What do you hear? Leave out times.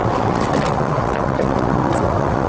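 A bag's zipper being pulled open in short scrapes, with small knocks and rustles as the bag is handled.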